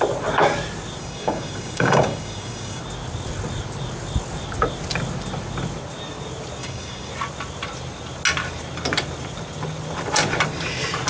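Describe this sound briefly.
Scattered metal clinks and clicks of a come-along's chain, hook and ratchet being hung from a wooden rafter.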